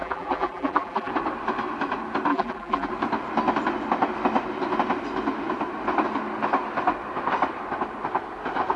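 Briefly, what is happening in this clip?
Two-car Ichibata Electric Railway train running past, its wheels clicking over the rail joints.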